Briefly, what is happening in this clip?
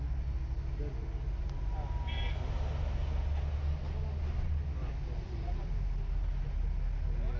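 Engine and road rumble heard from inside a moving bus: a loud, steady low rumble.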